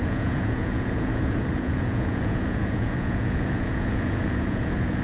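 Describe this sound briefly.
BMW R1250GSA motorcycle's boxer-twin engine cruising at a steady pitch, heard from a front-mounted camera under a constant rush of wind and road noise.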